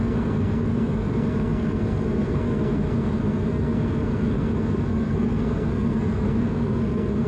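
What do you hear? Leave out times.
Steady cabin noise inside an Airbus A220 in flight: the drone of its Pratt & Whitney PW1500G geared turbofan engines and rushing air, with a low hum and a faint steady whine, unchanging throughout.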